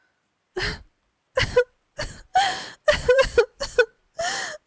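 A young woman crying: a quick run of short, shaky sobbing breaths and whimpers, starting about half a second in.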